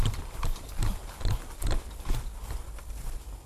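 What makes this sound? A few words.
footsteps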